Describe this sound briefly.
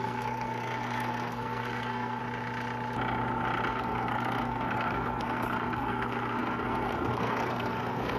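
Drill press motor running with a steady hum while its bit bores into wood.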